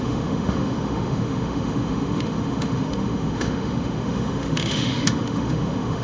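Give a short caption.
Steady low mains hum from a single-tube fluorescent fitting's ballast, with a few faint clicks.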